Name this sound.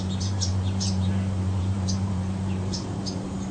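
birds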